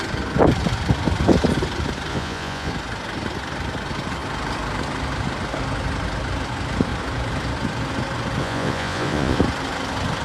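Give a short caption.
Mitsubishi Pajero's DI-D diesel engine idling steadily.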